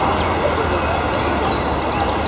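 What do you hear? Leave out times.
Outdoor rural ambience.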